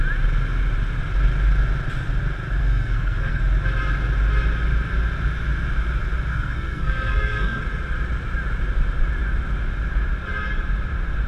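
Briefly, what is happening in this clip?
Yamaha Mio Classico scooter's small single-cylinder engine running under way, with steady wind rumble on the helmet-mounted action camera and general traffic noise around it.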